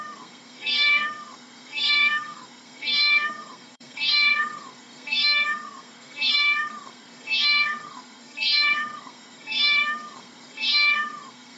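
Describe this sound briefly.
A domestic cat meowing over and over.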